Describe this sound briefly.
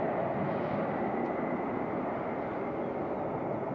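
Jet engines of a KC-135E tanker and its accompanying fighter formation making a steady, even noise, with a faint steady whine above it.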